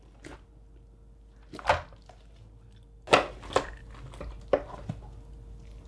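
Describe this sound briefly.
Shell of a 3 kg cooked lobster cracking and crunching as gloved hands pull it apart and tear out the meat.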